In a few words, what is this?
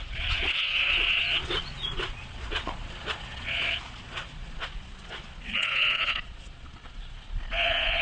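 sheep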